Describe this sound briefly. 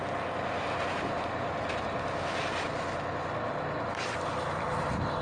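Detroit Diesel 6V92T two-stroke V6 of a Spartan Gladiator fire engine idling steadily.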